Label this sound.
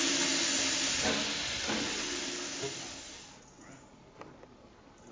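steam locomotive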